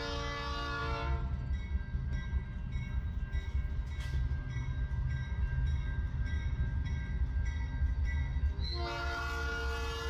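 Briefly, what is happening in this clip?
Canadian National freight train led by diesel locomotive CN 2669 approaching.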